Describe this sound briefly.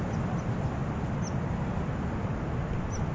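Wind rustling dry autumn leaves.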